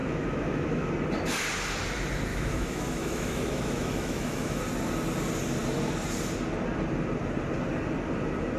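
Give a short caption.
A 2 ft 6 in narrow-gauge diesel-hauled train rolls slowly into a station, its locomotive and coaches running over the track with a steady rumble.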